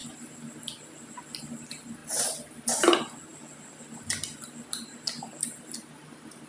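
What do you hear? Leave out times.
Close eating sounds of a person eating by hand: wet lip smacks and chewing clicks scattered throughout.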